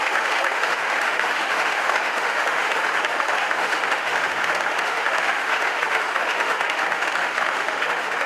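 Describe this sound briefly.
Audience applause, a dense steady clapping.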